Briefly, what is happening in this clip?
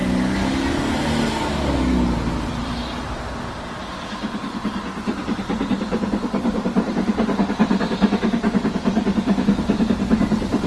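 Steam locomotive approaching with a train.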